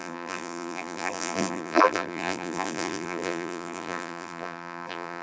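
A Lhasa Apso gives one short yip that rises sharply in pitch about two seconds in, over faint background.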